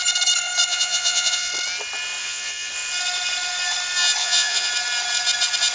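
Dremel rotary tool running with a high-pitched whine as its bit bores out plastic rivets in an instrument cluster housing. The pitch steps up slightly about two seconds in.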